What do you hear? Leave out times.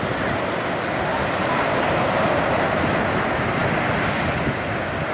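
Small sea waves breaking and washing up a sandy beach.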